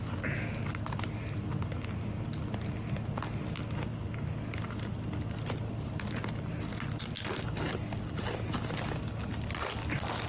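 Sealed card booster box being opened by hand: plastic shrink wrap crinkling and tearing, and cardboard rustling, with scattered small clicks. There are louder crinkles about three-quarters of the way through and again near the end.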